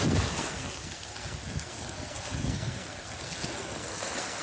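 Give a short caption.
Shallow seawater sloshing and lapping around people wading, under a steady outdoor wash of noise and faint voices.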